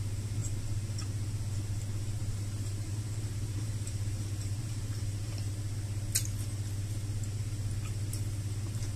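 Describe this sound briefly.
A steady low hum throughout, with a few faint sharp clicks and smacks from someone eating by hand and chewing.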